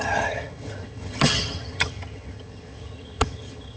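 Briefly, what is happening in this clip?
Heavy blows of a Fiskars splitting axe-head driven into a large ash round.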